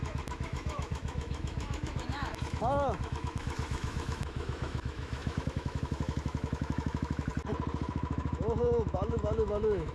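Motorcycle engine running under way, a steady rapid thumping pulse as it rides along a rough dirt track.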